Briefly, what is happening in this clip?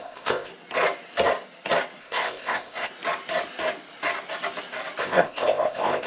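Small electric RC crawler's motor and gear drivetrain whirring in repeated short throttle bursts, with tyres scrabbling on a concrete floor.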